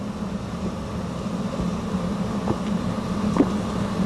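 A man gulping draught beer from a large mug, with short swallowing sounds about a second apart in the second half, over a steady low hum.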